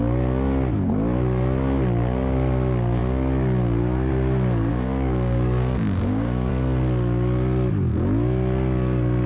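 Can-Am Renegade 1000 XMR's V-twin engine running hard, heard from on board the ATV. The engine note dips sharply and climbs back several times.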